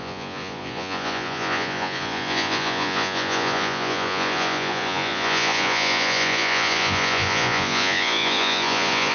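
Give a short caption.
Small tracked bomb-disposal robot driving over gravel, its rubber tracks crunching the stones.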